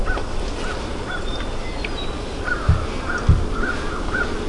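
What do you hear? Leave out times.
Turkey yelping.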